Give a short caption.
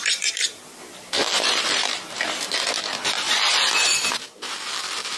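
Fork whisking eggs in a bowl: fast scraping, clinking strokes in several spells, after a few scattered clicks and taps.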